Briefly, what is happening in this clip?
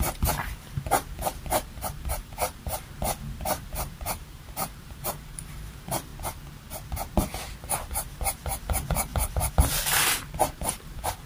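Faber-Castell Polychromos coloured pencil hatching on paper.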